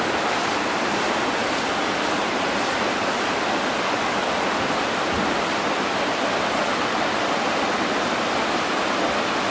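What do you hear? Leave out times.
Waterfall: steady rushing of falling water.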